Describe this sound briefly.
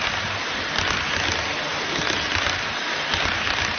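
HO scale model trains rolling over plastic-based KATO Unitrack: a steady rush of metal wheels on rail with a patter of fine clicks.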